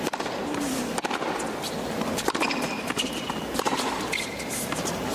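Tennis rally on a hard court: tennis balls struck by rackets with sharp pops about a second apart, and short high squeaks of tennis shoes on the court surface.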